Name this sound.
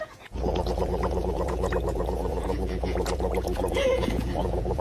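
horse lips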